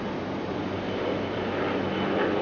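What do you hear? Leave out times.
Downtown city traffic heard from a moving bicycle: a steady wash of road noise from passing cars.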